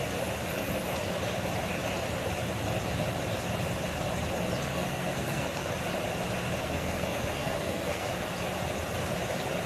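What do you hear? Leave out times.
Steady background hum and hiss with no changes.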